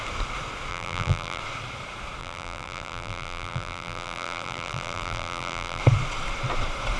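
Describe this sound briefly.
Whitewater rapids rushing around a kayak, with several louder splashes as waves break over the boat and wind noise on the microphone.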